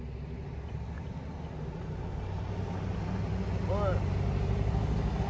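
Car interior noise while driving slowly in traffic: a steady low engine and road rumble that grows a little louder over the second half. A brief vocal sound comes about three and a half seconds in.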